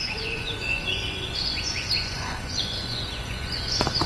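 Birds chirping and twittering in the background, a steady stream of short high calls. Near the end come a couple of soft footstep taps.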